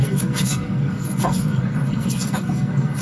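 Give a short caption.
A Chinese cleaver cutting cauliflower into florets on a wooden cutting board.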